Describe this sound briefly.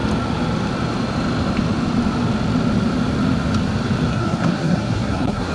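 HO scale model train running along the track, heard close up from a camera riding on it: a steady rumble of wheels and motor with a faint steady whine above it.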